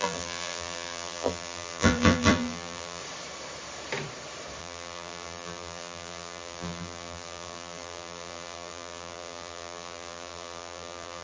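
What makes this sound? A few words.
frying onions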